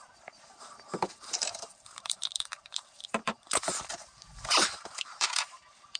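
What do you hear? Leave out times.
Irregular crinkling and crunching handling noise from gloved hands working plastic containers.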